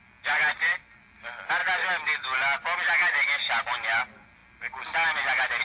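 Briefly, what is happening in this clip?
Speech: a voice talking in phrases, with short pauses between them.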